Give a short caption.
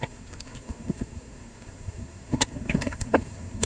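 Small tools and hard camera parts clicking and knocking against a wooden workbench as they are handled and set down. A few scattered clicks.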